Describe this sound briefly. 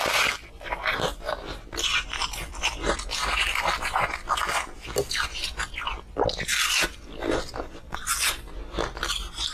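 Close-miked biting and chewing of blue-coloured ice: irregular sharp crunches as pieces snap off and are ground between the teeth.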